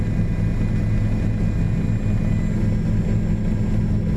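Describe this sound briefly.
Helicopter engine and rotor running steadily in flight, heard from inside the cabin: a loud, even drone with a faint steady high whine above it.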